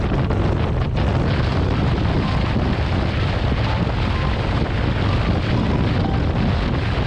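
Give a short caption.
Heavy wind rumble on the GoPro camera's microphone at riding speed on a Harley-Davidson Street Glide ST, mixed with the bike's engine running beneath it. The sound is steady, with no change in throttle.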